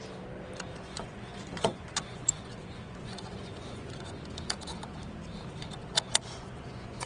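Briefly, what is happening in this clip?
Scattered metallic clicks and clinks as a steel drum-brake backing plate is handled and the cable through it is worked with pliers to free its retaining tabs.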